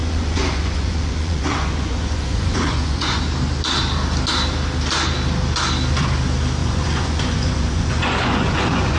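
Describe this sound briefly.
Heavy construction machinery running with a steady low engine drone, with repeated sharp metallic clanks and knocks throughout.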